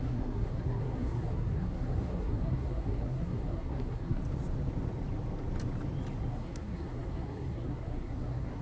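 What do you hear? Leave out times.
Steady low rumble of a car driving slowly in traffic, heard from inside the car: engine and tyre noise.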